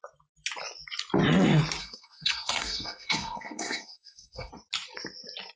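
Metal spoons clicking and scraping against glass bowls in a fast eating challenge, with close-up mouth sounds of eating. One louder, fuller mouth sound comes about a second in.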